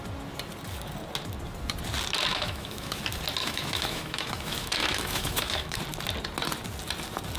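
Molten lava crackling and popping as it cools on a bowl of dry ice pellets: irregular sharp crackles, coming in a few denser bursts.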